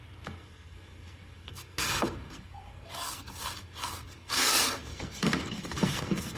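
Hand-handling noises on a router table: scattered knocks, then a short loud scrape about four seconds in and a run of quick rubs and clicks near the end, as a ribbed plastic dust-collection hose is worked into its port.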